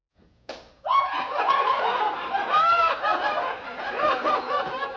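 Audience laughing, many voices at once, starting abruptly about a second in after a short near-silence and a single click.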